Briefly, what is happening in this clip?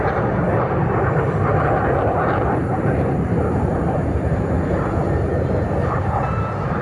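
F/A-18 Super Hornet jet flying low past, its twin jet engines giving a loud, steady rush of noise.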